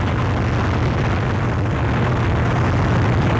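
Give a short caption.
Harsh noise wall: one dense, unvarying mass of static with a heavy low rumble beneath it.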